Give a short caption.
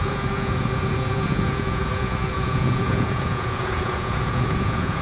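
Drone's motors and propellers whining steadily, heard from the camera on board, with a slightly wavering pitch over a rough low rumble of buffeting air.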